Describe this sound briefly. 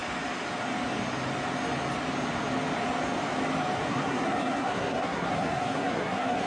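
Pierce aerial ladder fire truck running while parked, a steady engine drone with a constant high whine held throughout.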